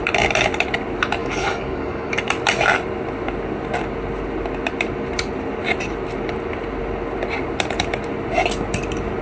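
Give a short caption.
Cardboard box and clear plastic tray of a 1:64 die-cast model car being opened and handled.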